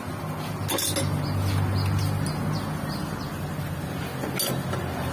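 Metal hand tools clinking against each other and the engine: a short cluster of sharp clinks about half a second in and a single one near the end, over a steady low hum.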